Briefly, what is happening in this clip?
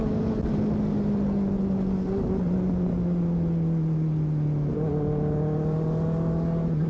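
Motorcycle engine under way: a steady engine note.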